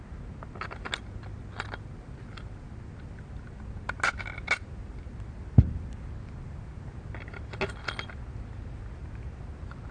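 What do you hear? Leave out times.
Aluminum spacer plate and metal mounting hardware being handled and fitted: scattered sharp clinks, taps and scrapes, several with a short metallic ring.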